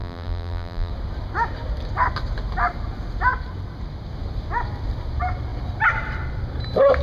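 Border collie barking in short single barks every half second to second, then a louder burst of rapid barks near the end.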